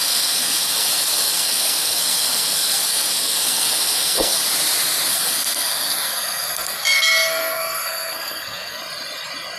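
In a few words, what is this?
water outflow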